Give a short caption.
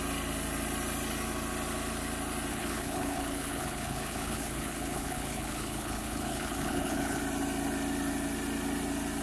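Wood-Mizer LT35HD portable band sawmill running steadily under load as its band blade saws through a red oak log, with sawdust blowing out of the discharge chute.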